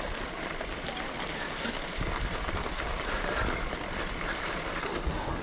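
Mountain bike rolling over a rough dirt trail: tyre noise on dirt and stones with scattered clicks and rattles from the bike. Wind rumbles on the microphone, heaviest in the middle.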